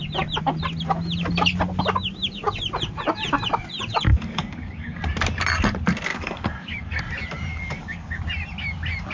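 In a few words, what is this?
chickens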